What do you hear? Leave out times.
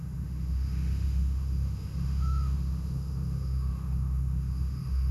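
Outdoor ambience.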